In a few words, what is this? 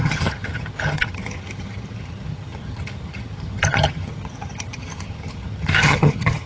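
peanuts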